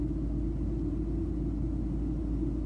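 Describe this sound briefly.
Steady cabin noise inside a Southwest Airlines Boeing 737 in flight, heard from a window seat over the wing: the constant low drone of the jet engines and rushing air.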